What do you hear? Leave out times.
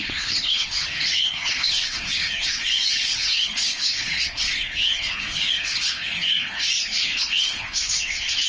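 Budgerigars chattering: a dense, unbroken run of short, overlapping chirps.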